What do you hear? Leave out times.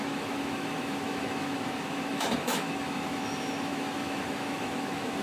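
HP Color LaserJet 2600n running its colour calibration cycle: a steady hum of the printer's motors and fan.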